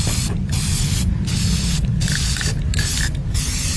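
Aerosol can of chalkboard spray paint hissing in short bursts, about six in four seconds, as bottles are sprayed black. A steady low rumble runs underneath.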